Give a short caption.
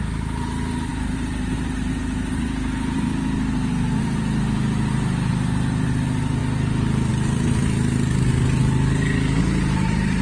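Inline four-cylinder engine of a Honda CB converted to a cafe racer, idling steadily through an unrestricted aftermarket exhaust.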